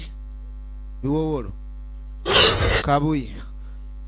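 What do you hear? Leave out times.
A person's gasps and short strained vocal cries in several separate bursts.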